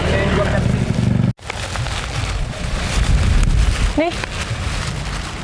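A motorcycle passing close by, its engine running with a low rumble, cut off abruptly about a second in. Then a steady outdoor hiss with low wind rumble on the microphone, with one short spoken word.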